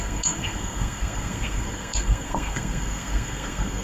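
A few faint computer mouse clicks, scattered and sharp, over near silence.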